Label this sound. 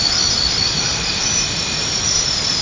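insect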